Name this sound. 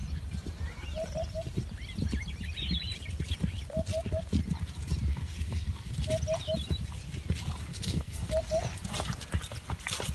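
horse hooves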